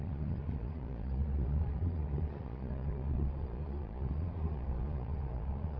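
Farm truck with a high-sided forage box driving slowly across a mown field, its engine running steadily with a low-pitched hum.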